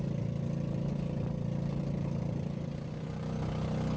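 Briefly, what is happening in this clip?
Outrigger fishing boat's engine running steadily under way, a low even drone with water and wind hiss over it.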